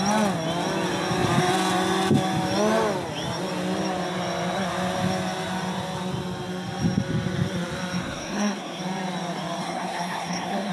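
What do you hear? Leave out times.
Quadcopter drone's propellers whining steadily.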